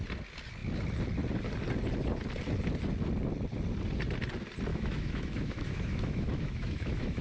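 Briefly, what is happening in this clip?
Wind buffeting the microphone over the tyre and trail rumble of a mountain bike riding fast down dirt singletrack.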